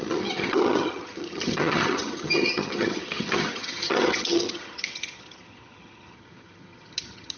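Handling noise from wiring harnesses for a Terminator X engine computer being moved about by hand. Braided loom and plastic bags rustle, and several sharp knocks of plastic connectors come in the first half. It goes quiet for the last couple of seconds.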